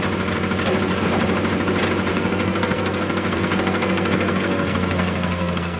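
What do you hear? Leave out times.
Ventrac 4500 compact tractor with a front snowblower attachment, its engine running at a steady speed.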